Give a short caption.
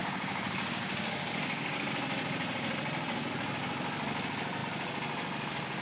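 Diesel generator engine running steadily at idle, powering the sound system.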